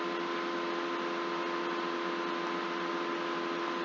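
Steady computer noise picked up by the microphone: a constant hum of several fixed tones over an even hiss, unchanging throughout.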